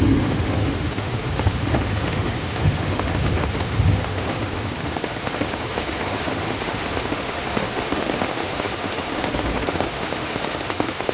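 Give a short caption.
Heavy rain pouring steadily onto a tent flysheet and forest foliage.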